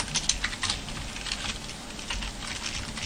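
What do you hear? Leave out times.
Typing on a computer keyboard: faint quick runs of key clicks with short pauses between them.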